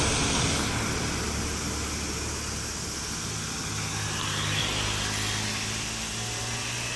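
A city bus's engine rumbling as the bus passes close and pulls away uphill, fading as it recedes. About halfway through, a small scooter passes by.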